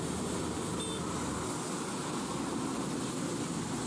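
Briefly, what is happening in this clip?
Heavy diesel trucks driving past on a wet road: engines running under load and tyres hissing through water, among them a UD Quester GWE 370 tractor unit hauling steel.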